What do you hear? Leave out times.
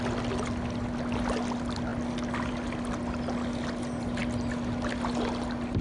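Kayak being paddled on a slow river: paddle strokes in the water over a steady low hum, with a few sharp knocks against the hull.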